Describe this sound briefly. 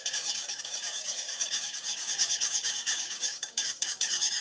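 A utensil stirring fast in a ceramic bowl, scraping and rubbing against the bowl in quick, even strokes as it mixes a thick, lumpy mixture of body wash and salt.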